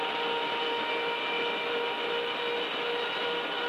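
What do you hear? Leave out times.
Running sound of a Tobu 5050 series electric train, a resistance-control car with nose-suspended traction motors, heard on board. The motor gears give a steady whine in several pitches over the rumble of the wheels. The recording is distorted because it was made with a tape recorder's built-in microphone.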